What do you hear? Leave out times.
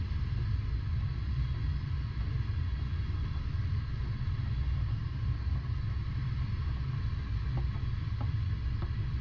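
Freight train of covered hopper cars rolling past: a steady low rumble.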